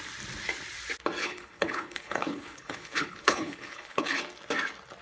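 A spatula scraping and stirring food around a sizzling wok, in repeated strokes about twice a second, over a steady sizzle of frying oil.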